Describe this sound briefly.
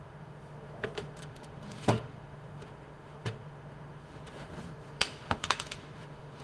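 Handling noises at a workbench: scattered clicks and knocks of a plastic in-tank fuel filter and pump assembly and hand tools being moved and set down.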